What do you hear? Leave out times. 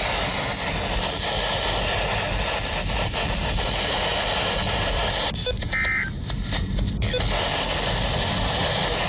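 Steady hiss of static from a Midland handheld NOAA weather radio as it is switched between weather channels, over a low rumble.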